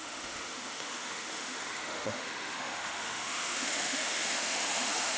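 Small brook splashing and rushing over a rocky cascade, growing louder a little past halfway. A brief knock about two seconds in.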